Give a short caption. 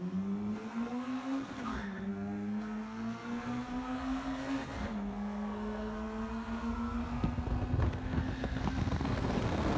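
Toyota RunX RSi's four-cylinder VVTL-i engine revving hard through the gears, screaming on its high-lift cam.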